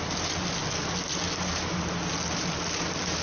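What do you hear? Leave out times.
Plastic bag crinkling and rustling in irregular crackles as a new distributor is worked out of it, the bag wet inside from flood water. Under it runs a steady hiss and low hum.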